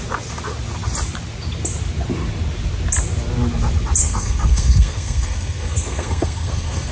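German shorthaired pointer panting faintly over a steady low rumble, with a few faint clicks.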